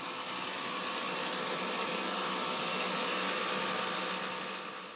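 Old fuel dispenser pump running as petrol is pumped through the nozzle into a motorcycle's tank: a steady motor hum with rushing fuel, fading away near the end.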